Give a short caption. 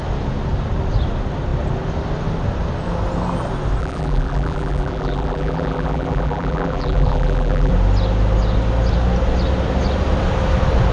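Car driving slowly on a city street: steady road and tyre noise over a low engine rumble.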